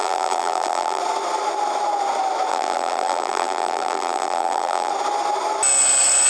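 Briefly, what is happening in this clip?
Electric motor and propeller of an Easyglider Pro RC glider, heard through its onboard camera: a steady drone.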